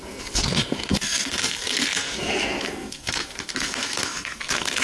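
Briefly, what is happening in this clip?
Plastic bubble wrap crinkling and rustling as it is handled in irregular bursts inside a cardboard shipping box.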